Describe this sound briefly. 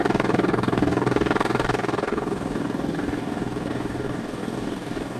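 Helicopter engine and rotor noise heard from inside the cockpit, running steadily.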